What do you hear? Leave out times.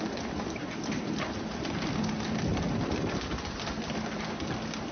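Dense patter of water falling on a surface, like heavy rain, with many scattered sharp taps and a faint steady low hum underneath.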